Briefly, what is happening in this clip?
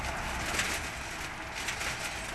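Steady road and wind noise of a vehicle travelling at speed, with a deep rumble underneath.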